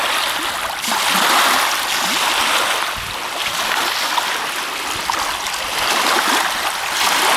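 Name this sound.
lake waves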